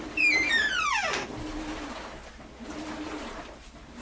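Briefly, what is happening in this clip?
Titan TN-1541S industrial sewing machine stitching slowly in short pedal bursts, about ten in a row, each a brief steady low hum.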